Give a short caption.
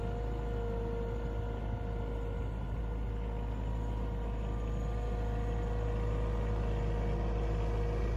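Toro Groundsmaster 455D mower's four-cylinder diesel engine running steadily.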